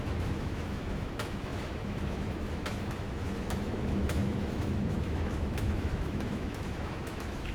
Beitou - rainy day
rainy day, Zoom H6 MS +Rode NT4, Binaural recordings
Taipei City, Taiwan, 6 March, 16:22